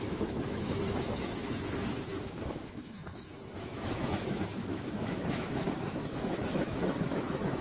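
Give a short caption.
Freight train cars rolling past close by.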